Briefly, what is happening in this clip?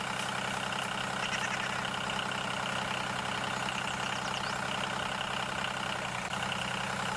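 Tractor engine idling steadily.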